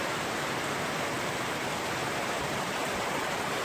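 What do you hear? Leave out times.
Heavy tropical-storm rain falling steadily on trees, garden and roof, with runoff pouring off the roof's edge; a constant, even hiss with no let-up.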